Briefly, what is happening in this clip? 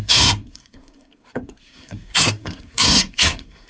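Milwaukee cordless drill-driver driving the screws of a Bryant air handler's sheet-metal access panel, in several short bursts, with knocks and scrapes of the metal panel in between.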